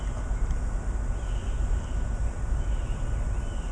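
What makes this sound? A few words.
water splashing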